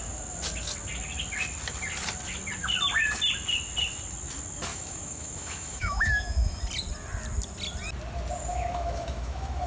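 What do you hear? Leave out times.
Birds chirping.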